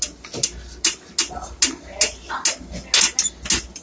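Light clicks and taps, irregular at roughly three a second, from refrigeration fittings being handled and screwed together: a stop-leak injector going onto the refrigerator's low-side service valve. A low steady hum runs underneath.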